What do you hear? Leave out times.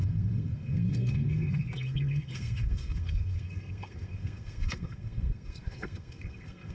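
Scattered clicks and taps of hands working small hardware, over a low rumble.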